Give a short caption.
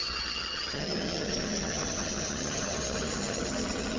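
Grob G120TP's Rolls-Royce 250 turboprop engine starting.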